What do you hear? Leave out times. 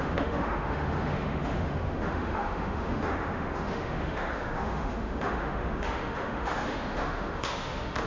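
Table tennis balls clicking off rackets and tables, with hits from several tables at once in a large sports hall.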